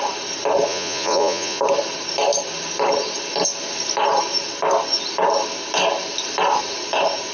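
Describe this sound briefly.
Ambient sound-art soundtrack.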